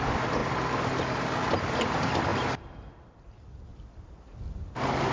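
Light aircraft engine drone and loud rushing wind as the plane stalls into a spin. The sound cuts away abruptly about two and a half seconds in, leaving a low rumble, then surges back near the end.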